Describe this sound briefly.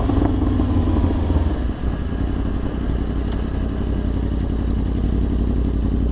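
Sport motorcycle engine heard from the rider's camera while riding in traffic, with wind rushing over the microphone.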